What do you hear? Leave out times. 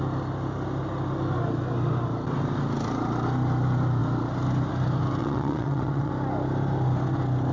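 An ATV engine running steadily on a trail ride. Its pitch holds with small rises and falls as the throttle varies.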